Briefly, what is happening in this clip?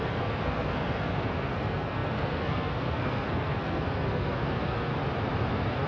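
Niagara Falls' falling water: a steady, unbroken rush of noise.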